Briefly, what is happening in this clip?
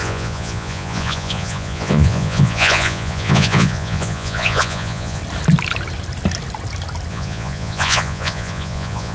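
Hands groping through shallow muddy water.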